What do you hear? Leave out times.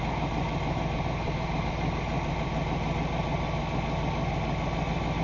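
The Firebird's 305 V8 idling steadily, heard from inside the engine bay, with a few faint clicks.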